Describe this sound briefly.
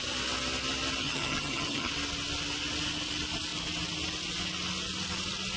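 Motorcycle engine running at road speed under heavy wind rush on the onboard microphone. The engine note climbs slowly as the bike gathers speed.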